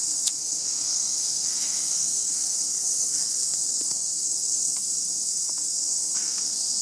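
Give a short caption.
A steady, high-pitched chorus of insects that holds level without pause.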